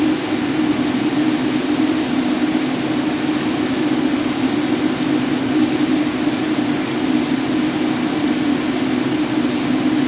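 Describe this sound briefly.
A steady low hum over an even hiss, unchanging throughout: background room or recording noise.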